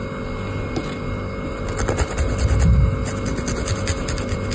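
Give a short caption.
Garlic cloves rubbed by hand across a small flat stainless-steel grater: faint, quick scratchy rasping strokes, in two spells with a pause in between.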